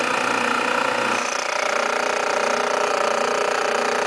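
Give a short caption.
Robinair refrigerant recovery machine running in recover mode, its compressor and cooling fan making a steady hum with several tones.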